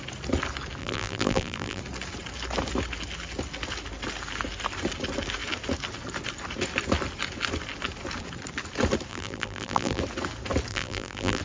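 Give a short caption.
Footsteps crunching on a gravel path strewn with dry leaves, irregular short crunches at walking pace. A low wind rumble on the microphone is strongest in the first part.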